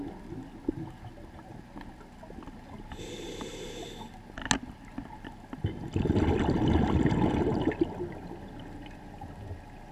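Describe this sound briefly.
Scuba diver breathing through a regulator underwater.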